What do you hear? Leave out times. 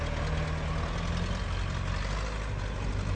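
1983 John Deere 510B loader backhoe's four-cylinder diesel engine running steadily.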